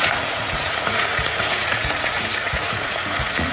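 Raw chicken pieces and sliced onion sizzling in oil in a heavy black pot as a wooden spatula stirs them, with a few light knocks; the chicken is searing and giving up its juices.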